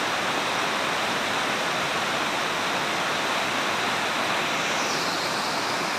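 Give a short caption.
Muddy floodwater rushing in a torrent, a steady loud roar of water.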